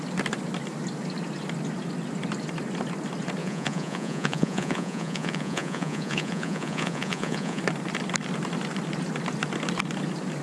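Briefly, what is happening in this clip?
Steady rain falling, with many close drops ticking on nearby surfaces.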